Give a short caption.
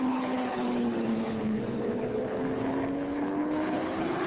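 Several endurance-racing motorcycles running hard on track, their engine notes overlapping. The pitch rises and falls again and again as they accelerate and slow for corners.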